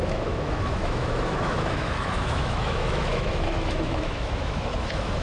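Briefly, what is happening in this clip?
City street traffic: cars moving along a narrow side street over a steady low rumble.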